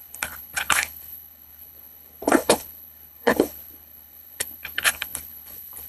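A glass beaker being handled and moved on a tabletop: a string of short knocks and scrapes, the two loudest knocks about a second apart near the middle.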